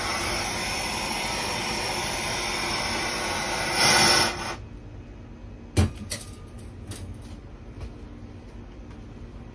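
Handheld propane torch on a blue propane cylinder burning with a steady hissing rush, which swells louder about three and a half seconds in and cuts off abruptly as the torch is shut off. About a second later comes one sharp knock as the torch and cylinder are set down on the steel work table, followed by a few light clicks.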